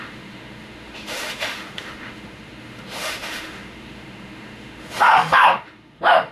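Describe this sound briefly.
A dog barking.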